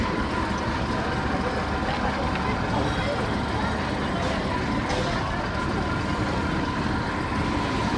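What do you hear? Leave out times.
Heavy truck's diesel engine running steadily.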